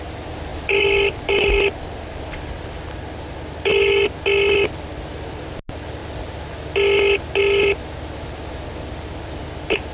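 UK double-ring ringback tone on an outgoing call to a Scottish number: three ring-ring pairs about three seconds apart, over steady line noise.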